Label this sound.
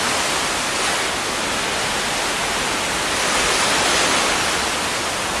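ocean waves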